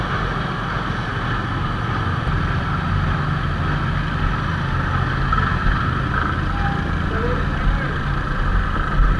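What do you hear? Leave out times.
Steady low drone of idling engines, motorcycles and the ferry.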